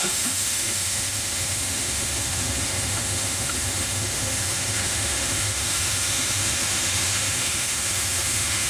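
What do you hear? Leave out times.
Chicken and vegetables sizzling in a hot frying pan while a wooden spatula stirs and scrapes them.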